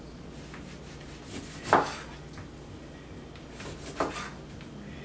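Kitchen handling sounds on a wooden cutting board: a sharp knock about one and a half seconds in, a softer one a couple of seconds later and light rubbing between, over a faint steady hum.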